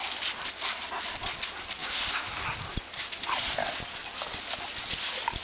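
Dogs moving about on hard, frozen gravelly ground: an irregular patter of paw steps and scuffs.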